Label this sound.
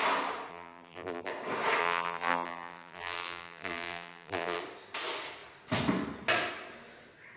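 putty knife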